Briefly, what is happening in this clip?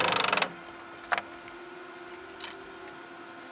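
Cordless power driver sinking screws into a wooden brace in a series of short runs.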